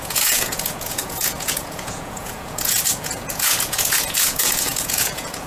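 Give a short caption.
Foil wrappers of trading-card packs crinkling and tearing as the packs are opened, with the cards handled and slid against one another; irregular sharp crackles throughout.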